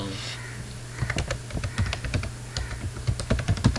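Typing on a computer keyboard: a run of irregular keystroke clicks as a word is typed, over a steady low hum.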